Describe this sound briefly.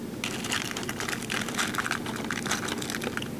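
Small BeadOs plastic beads clicking and rattling as fingers pick through a plastic compartment tray.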